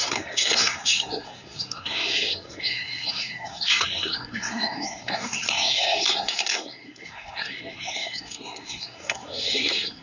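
Stiff coloured paper rustling and crinkling as it is folded and handled, with a few sharp taps; small birds chirp repeatedly in the background.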